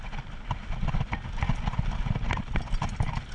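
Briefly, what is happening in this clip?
Mountain bike descending a rough dirt and rock trail: a steady rumble of tyres over the ground, with frequent irregular knocks and rattles from the bike jolting over stones and bumps.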